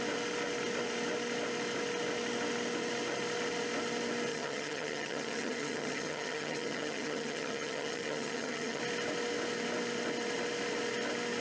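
Milling machine taking a steady roughing cut along a cast iron straight edge casting with a 1¾-inch roughing (corn cob) end mill. The cut runs evenly, with a constant hum over the grinding of the cutter.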